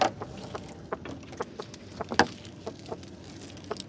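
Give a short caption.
Wet nylon gill net being hauled over a small boat's side and picked by hand: rustling, dripping water and scattered small clicks and knocks.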